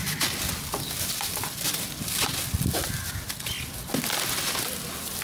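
Dried dirt paste being crumbled by hand over a wet metal basin: irregular crunchy crackles and patters of crumbs falling, with one sharper crack about four seconds in.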